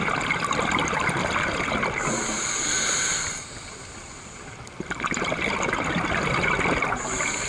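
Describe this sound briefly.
Scuba regulator breathing underwater.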